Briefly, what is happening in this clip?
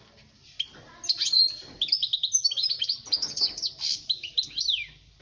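European goldfinch (chardonneret) singing.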